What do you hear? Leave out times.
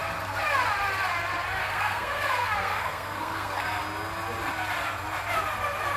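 The cordless-screwdriver motor of a 1/16-scale RC truck whines as the truck crawls over rocks. Its pitch rises and falls again and again with the throttle and the load.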